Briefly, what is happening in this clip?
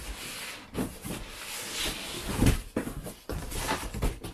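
Cardboard cartons being handled: an inner box worked out of an outer shipping carton, with cardboard scraping and rubbing and a run of knocks.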